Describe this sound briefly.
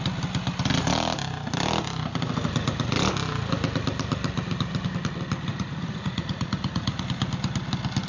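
Mini bike engine running at the curb, revved in a few short sharp bursts.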